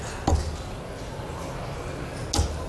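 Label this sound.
dart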